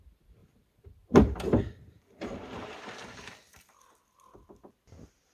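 Cargo bed and tailgate of a Polaris Ranger UTV being opened and tipped up: a loud clunk-and-rattle about one and a half seconds in, then about a second of scraping, followed by scattered small knocks and clicks.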